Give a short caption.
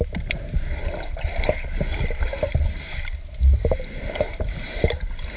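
Underwater sound of a diver scrubbing algae off a boat's hull: a constant low rumble with small knocks as the scrubber works against the hull.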